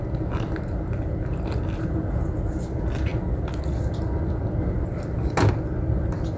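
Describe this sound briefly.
A person chewing and biting food close to the microphone, over a steady faint hum.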